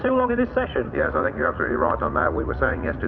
Silverstone Circuit, Towcester, UK - world superbikes 2002 ... qualifying ...
world superbikes 2002 ... qualifying ... one point stereo to sony minidisk ... commentary ... time approximate ... session may have been stopped for bad weather ...
East Midlands, England, UK, 25 June 2002